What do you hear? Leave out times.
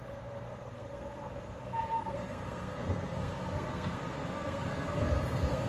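Diesel cane-train locomotive hauling loaded sugarcane bins, approaching along street-running track.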